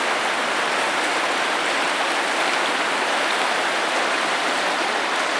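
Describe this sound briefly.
Fast-flowing stream water rushing steadily, an even unbroken rush.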